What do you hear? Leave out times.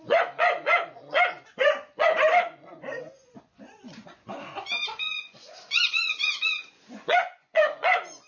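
Dog barking in quick runs of barks.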